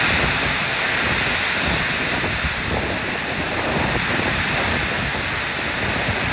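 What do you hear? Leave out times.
Very heavy rain hissing steadily, about 50 mm an hour.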